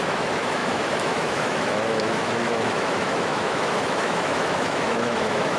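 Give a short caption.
Steady rushing of a flowing river current.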